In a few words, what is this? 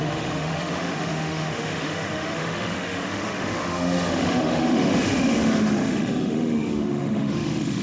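motorcycle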